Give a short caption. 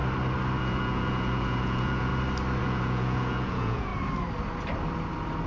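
Case IH MX120 tractor's diesel engine running under way while towing a fertilizer spreader.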